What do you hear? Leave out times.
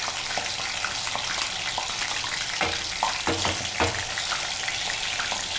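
Ground masala paste sizzling in hot oil with curry leaves in a steel kadhai, with a few sharp clinks and knocks at irregular moments.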